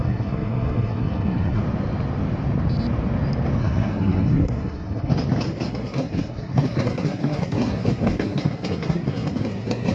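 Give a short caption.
GO Transit commuter train of bilevel coaches passing close below, a steady rumble with the wheels rapidly clicking over the rails.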